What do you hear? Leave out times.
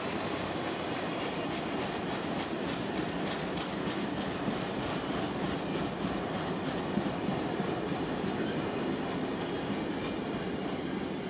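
Freight train of car-carrier wagons running past at speed, a steady loud rumble of wheels on rail.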